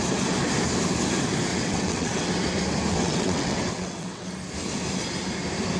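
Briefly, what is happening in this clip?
Freight train of tank cars rolling past close by: a steady loud rumble and clatter of steel wheels on the rails.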